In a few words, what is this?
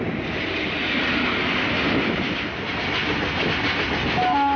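diesel train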